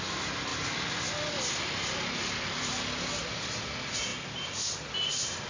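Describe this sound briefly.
Steady street traffic noise, with a run of short scraping strokes from a butcher's knife cutting along a hanging side of beef ribs.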